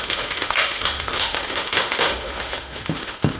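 Plastic Oreo cookie packet crinkling and crackling as it is handled and torn open: a quick, irregular run of sharp crackles.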